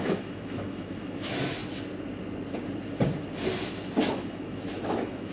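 Irregular knocks and short scrapes of building work, with one sharper knock about halfway through.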